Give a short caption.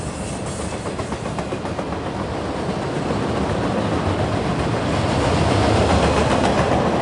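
Freight train flatcars rolling past.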